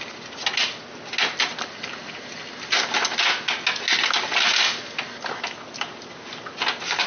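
Wild piglet chewing an orange: bursts of sharp clicking, smacking chews with short pauses between, densest in the middle.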